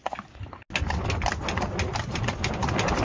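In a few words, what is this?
horse hooves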